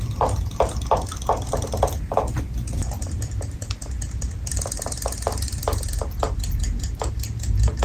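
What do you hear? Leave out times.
Robotic toy fish swimming in a plastic tub of water, their flapping tails making runs of quick small ticks and light splashing that come and go.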